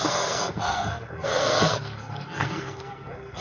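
A person's sharp, noisy breaths through the mouth while eating, three in quick succession, the loudest about one and a half seconds in.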